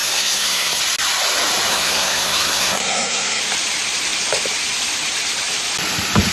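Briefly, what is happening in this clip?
Steady rushing hiss of water running over rock, a small mountain stream or trickle down a wet rock face.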